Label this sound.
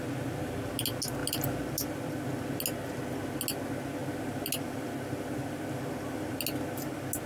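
mouse clicks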